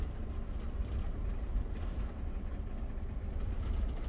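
Steady low rumble of a moving motorhome, engine and road noise together, with a louder knock at the very start.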